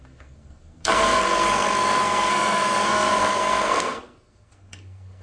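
Built-in air compressor of a Duracell Powerpack 300 switched on about a second in, running steadily for about three seconds, then switched off and winding down.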